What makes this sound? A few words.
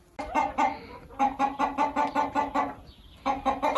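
chicken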